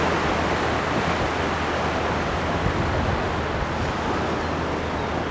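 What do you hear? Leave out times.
Small waves washing onto a sandy shore in a steady wash.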